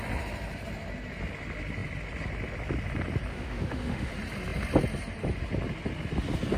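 A vehicle rolling along: steady low rumble of road and engine noise with wind buffeting the microphone, and a few light knocks, the clearest about four and a half seconds in.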